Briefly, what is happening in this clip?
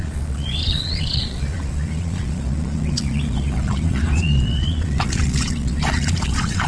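Outdoor creekside ambience.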